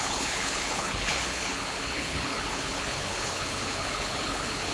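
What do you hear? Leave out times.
Carpet extraction machine's vacuum running steadily, with a thin whine over the noise and a few brief louder surges as the wand works the carpet.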